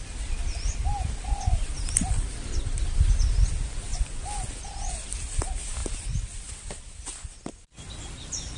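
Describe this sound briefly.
Outdoor ambience of birds calling.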